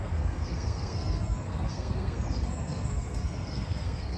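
Outdoor ambience: a steady low rumble of wind on the microphone, with small birds chirping over it in many short, high notes.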